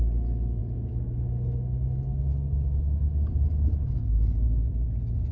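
Car engine and road rumble heard from inside the cabin while driving. The engine note drops slightly about three and a half seconds in.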